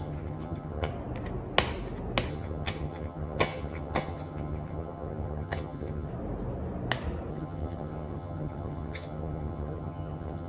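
Irregular sharp clicks and snaps of a fingernail picking at the edge and flap of a paperboard retail box, about ten in all and most in the first four seconds, over a steady low hum.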